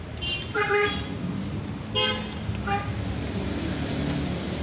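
A vehicle horn giving three short honks, the first about a second in and the loudest, over the low hum of passing road traffic.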